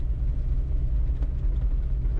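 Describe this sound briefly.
Low, steady engine and drivetrain rumble of a 4x4 crawling along a rough dirt trail, heard from inside the cab, with scattered knocks and rattles from the bumps.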